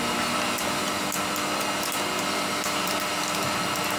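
Steady background hum and hiss with a few faint, short clicks scattered through it.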